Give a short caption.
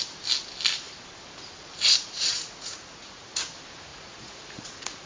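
Lime bast being stripped from young lime trunks.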